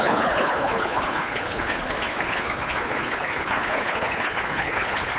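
A large audience applauding steadily in response to a comedian's punchline.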